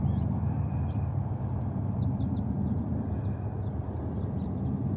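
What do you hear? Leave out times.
Low, steady rumble of a slow convoy of cars, trucks and motorcycles rolling toward the listener, with a scattering of short, high chirps over it.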